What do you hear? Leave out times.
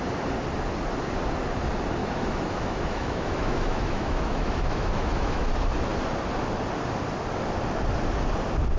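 Ocean surf breaking and washing in a steady rush.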